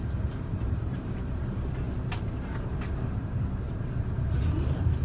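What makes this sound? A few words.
bus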